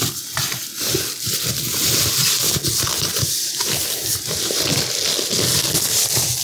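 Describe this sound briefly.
Packaging crinkling and rustling as stand-mixer parts are unwrapped, a steady irregular crackle with short sharp crackles and tears throughout.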